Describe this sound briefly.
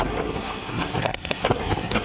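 Typhoon wind gusting hard over the microphone, with rain and crackles of buffeting.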